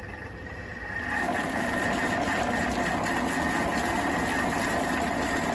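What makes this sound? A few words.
blender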